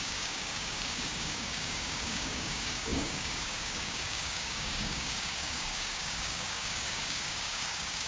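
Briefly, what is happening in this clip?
Steady rain falling.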